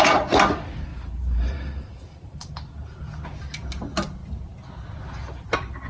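Scattered light clicks and knocks, two louder ones in the first second and then single faint ticks, as a ratchet and a work light are handled and set in place under a car.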